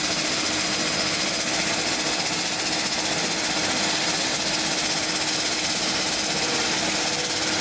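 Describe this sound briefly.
Aircraft engines in flight.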